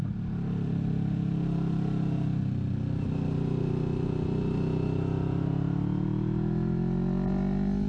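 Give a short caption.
2018 Kawasaki Vulcan S's 649 cc parallel-twin engine running loud through a Delkevic 550 mm slash full exhaust, heard from the rider's seat.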